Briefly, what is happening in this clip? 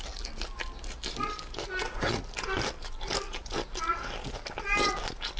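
Close-miked eating of whole soy-marinated shrimp: many sharp, wet clicks of biting, crunching shell and chewing throughout.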